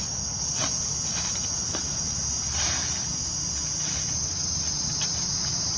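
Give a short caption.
Steady, high-pitched chorus of insects, with occasional crunches and scrapes in dry soil and fallen leaves from digging with a spade.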